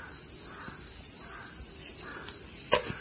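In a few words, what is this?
insects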